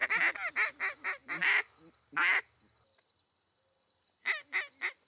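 A hunter's duck call blown in a quick run of about ten loud, raspy quacks over three seconds, then three more about four and a half seconds in, calling to a passing flock of ducks to bring it down to the decoys. A steady insect buzz runs underneath.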